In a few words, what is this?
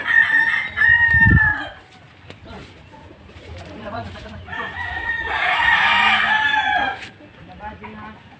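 rooster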